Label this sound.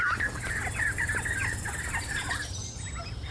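duckling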